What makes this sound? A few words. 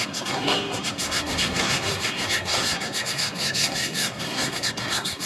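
griddle scraping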